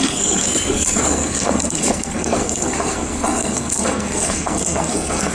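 Crisp homemade fried potato chips crackling and crunching in many small irregular clicks.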